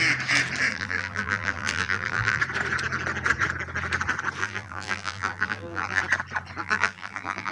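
A flock of ducks quacking, many short calls overlapping one another without a break.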